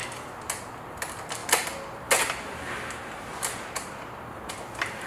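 Saw chain links clicking and rattling against the guide bar as the chain is worked by hand around the nose of a concrete-cutting chainsaw bar, in irregular light clicks.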